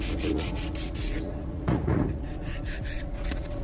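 Emery paper rubbing back and forth on the metal face of an AC compressor's clutch plate and pulley in quick, even strokes, cleaning the surfaces before the clutch is refitted. A brief pause about two seconds in holds two or three sharp knocks, then the rubbing starts again.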